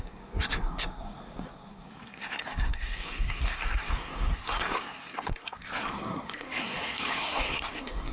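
Spinning reel being cranked as line is retrieved, with rustling handling noise and low thumps on the microphone. A sharp click about halfway through is the loudest sound.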